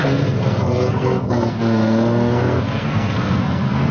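Pickup truck engines revving hard while their wheels spin through deep mud, the engine pitch rising and falling several times.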